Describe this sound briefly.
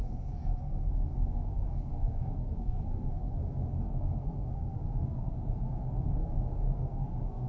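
Driving noise of a Kia Optima Plug-in Hybrid heard from inside the cabin: steady low road and tyre rumble that slowly grows louder.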